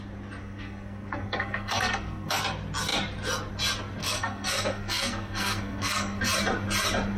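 Hand ratchet wrench worked back and forth to undo an underbody bolt, its pawl giving a short rasping click on each stroke, about two strokes a second from about one and a half seconds in. A steady low hum runs underneath.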